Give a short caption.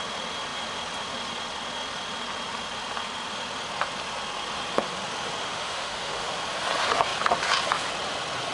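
Land Rover SUV engine idling steadily as the vehicle creeps slowly over rocks.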